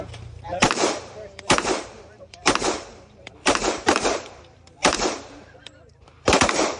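Handgun fired in slow aimed shots, about one a second and nine in all, two of them in quick pairs; each is a sharp crack with a short echoing tail.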